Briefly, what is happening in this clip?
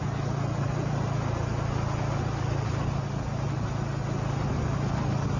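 Steady drone of a small vehicle engine with road and wind noise, heard on board as it rides along a rural lane.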